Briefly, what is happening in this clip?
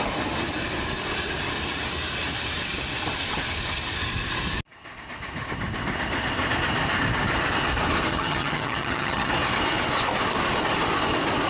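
Hunslet Austerity 0-6-0 saddle-tank steam locomotive moving slowly past close by: a steady hiss of steam with scattered clanks from the wheels and running gear.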